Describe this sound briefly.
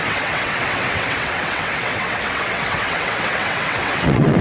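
Heavy rain pouring steadily.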